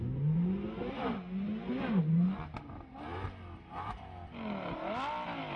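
Supercar engines accelerating hard through the gears in a standing-start drag race, the pitch climbing and then dropping back at each gear change, several times over.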